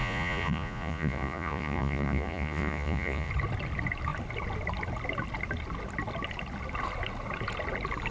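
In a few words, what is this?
water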